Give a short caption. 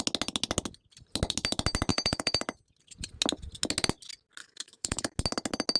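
A small hammer tapping a thin copper sheet against a steel sledgehammer head used as an anvil.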